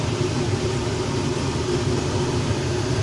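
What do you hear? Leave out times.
A steady low mechanical hum that keeps an even level throughout.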